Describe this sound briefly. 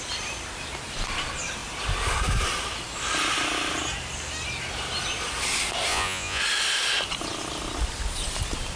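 Miniature Australian shepherd puppies making low play noises, with several loud bursts of rustling as a puppy is handled close to the microphone.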